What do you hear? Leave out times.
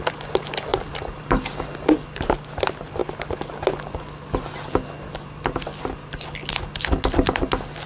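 Spatula folding a thick, wet berry mousse mixture of yogurt, whipped cream and berry purée in a glass bowl: soft squelching with irregular clicks and taps of the spatula against the glass.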